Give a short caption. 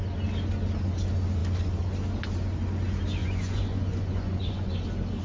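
Outdoor ambience.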